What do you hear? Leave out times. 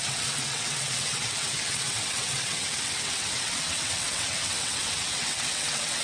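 Steady rush of falling water from a small waterfall splashing down the rock.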